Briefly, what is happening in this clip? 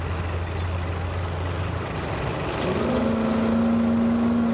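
A bass boat's outboard motor runs steadily under power while the boat is driven up onto its trailer.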